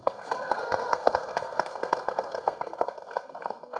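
Audience applauding: many scattered hand claps running through the pause, with crowd voices faintly underneath.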